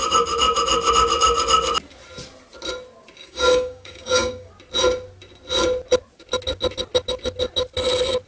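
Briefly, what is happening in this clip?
Small metal file drawn back and forth across a steel knife blade, with the blade ringing steadily under long strokes broken by a few short pauses.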